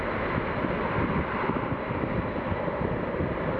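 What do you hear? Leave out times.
Air Canada Rouge Boeing 767's twin jet engines running at high power as it lines up and rolls away down the runway.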